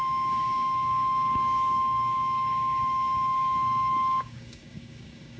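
A NOAA weather alert radio sounds its steady single-pitch warning alarm tone, which signals that a warning message is about to be broadcast. The tone cuts off sharply about four seconds in, leaving a faint hiss from the radio.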